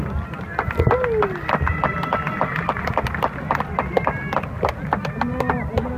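Fans in the stands clapping in a steady rhythm, about three claps a second, with voices chanting and shouting between the claps: a baseball cheering section.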